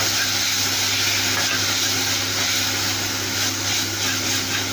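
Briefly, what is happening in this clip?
Chopped green onions and spices sizzling in ghee in a nonstick kadai while a wooden spatula stirs and scrapes them around the pan. The sizzle slowly dies down as the pan cools with the gas turned off.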